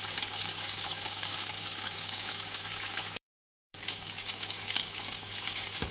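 Eggs frying in hot pork lard in a pan: a steady sizzle with fine crackles. It cuts out completely for about half a second a little past the middle, and a soft low thump comes near the end.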